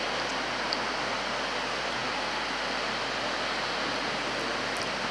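Steady background hiss, the room tone picked up by a stage microphone, with a faint click about half a second in.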